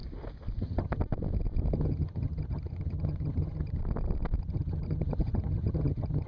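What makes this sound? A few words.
wind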